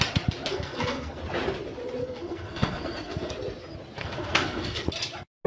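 Indian ringneck parakeets in a wire-mesh aviary: soft calls mixed with scattered sharp clicks and scrapes, which cut off abruptly near the end.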